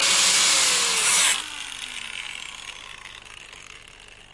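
Angle grinder running with a loud grinding hiss, switched off about one and a half seconds in, its motor then whining down as it slows.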